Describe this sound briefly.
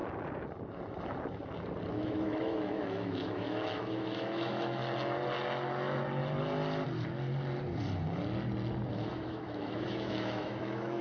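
Dirt late model race car's V8 engine on hot laps around a clay oval.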